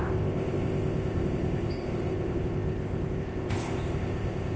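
Steady hum of gym ventilation fans with a constant tone through it. Near the end, two sharp smacks of a volleyball about a second apart, the second louder.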